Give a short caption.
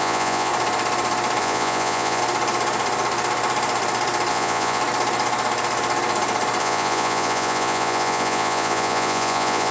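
Home-movie film projector running steadily, its mechanism giving an unchanging mechanical whir with a few constant tones.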